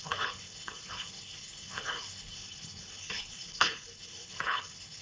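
Kitchen knife slicing cherry tomatoes on a wooden cutting board: about eight irregularly spaced knocks of the blade through the tomato onto the board, the sharpest a little before four seconds in.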